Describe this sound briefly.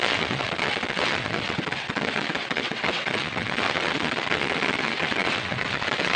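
Firecrackers going off at ground level in a dense, unbroken barrage of rapid bangs, with the loudest bang a moment after it starts.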